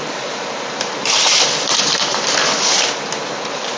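Paper rustling and crinkling as cards and papers are pulled out of a padded mailing envelope and handled, in several short bursts with small clicks, starting about a second in.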